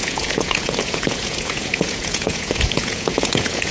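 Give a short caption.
Steady rain, with many individual drops landing close by as irregular sharp taps over a soft, even hiss.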